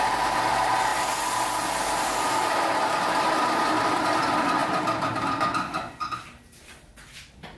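Power sander running steadily with a light whine, then shutting off and winding down about six seconds in.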